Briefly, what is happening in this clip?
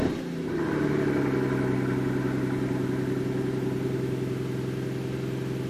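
Mercedes-Benz S 65 AMG Coupé's 6.0-litre twin-turbo V12 idling, heard from inside the cabin.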